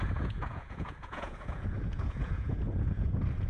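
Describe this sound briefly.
Wind buffeting a helmet-mounted action-camera microphone as a mountain bike descends a rocky trail at speed, with tyres rolling and the bike clattering over rock in frequent short knocks.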